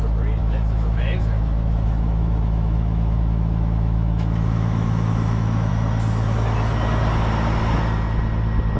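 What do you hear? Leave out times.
Steady low drone of a semi truck's diesel engine at cruise, heard from inside the cab, with road and tyre noise.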